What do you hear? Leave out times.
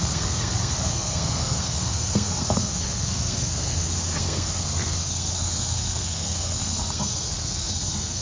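Outdoor ambience: a steady high hiss over a low rumble, with a few faint, short chirping calls scattered through it.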